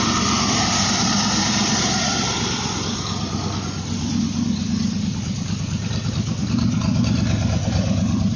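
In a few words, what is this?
truck engine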